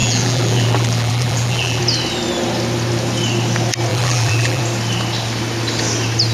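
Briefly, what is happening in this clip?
Birds calling around a pond.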